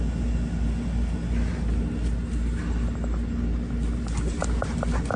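Steady low mechanical rumble with a faint hum. About four and a half seconds in comes a quick run of sharp clicks and knocks, the loudest a single knock.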